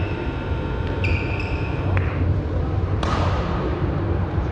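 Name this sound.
badminton racket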